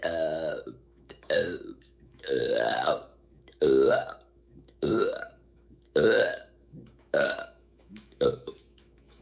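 A woman burping on command: a quick string of about eight loud burps, each lasting under a second, with short pauses between them.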